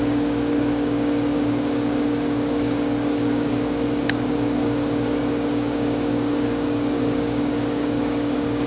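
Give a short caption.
A steady electrical or mechanical hum with two held tones over a low rumble and hiss, unchanging throughout.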